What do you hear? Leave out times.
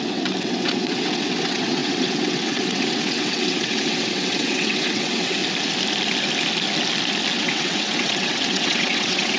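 Shrimp sizzling in hot oil in a nonstick frying pan, a dense steady hiss, over the steady roar of the camp stove's burner.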